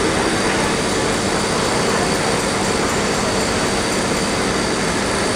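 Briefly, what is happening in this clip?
Canning-line machinery running: a steady mechanical clatter with a faint hum, and a few sharp clicks.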